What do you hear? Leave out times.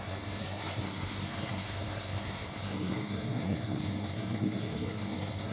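Borewell drilling rig's engine and air compressor running with a steady drone.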